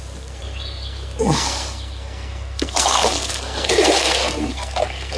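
Water splashing and sloshing in several irregular bursts, most of them in the second half, over a steady low hum.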